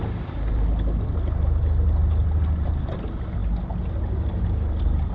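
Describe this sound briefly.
Outboard motor of a small boat running at low speed, a steady low hum, with wind rumbling on the microphone.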